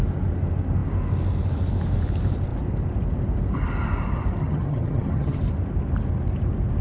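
Steady low rumble of wind buffeting the microphone, with a brief higher whirring sound about three and a half seconds in.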